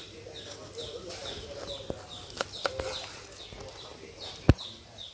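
Kitchen knife knocking on a plastic cutting board as vegetables are sliced: a few sharp knocks, the loudest near the end. Behind it a bird repeats a short falling call a couple of times a second.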